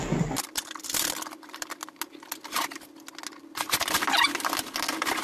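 Small hardware clicking and rattling in the hands as a washer, wire retaining clip and nut are fitted onto the snowmobile's tail-light mounting and the nut run down. Scattered clicks at first, then a dense run of quick clicks and rattles over the last couple of seconds.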